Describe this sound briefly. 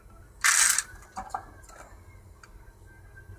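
Small plastic action-figure parts being handled and fitted.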